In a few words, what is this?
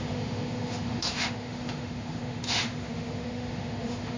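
spatula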